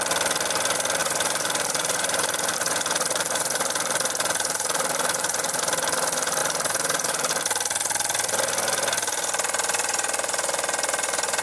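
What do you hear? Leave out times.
Unrestored Australian-made Parken toy live-steam engine running steadily at speed, with a rapid even chuffing and a hiss of steam.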